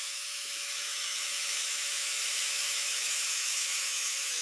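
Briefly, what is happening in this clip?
Power cutting tool with a spinning cutoff wheel cutting through a caster's threaded bolt stem to shorten it. A steady high whine under a loud grinding hiss.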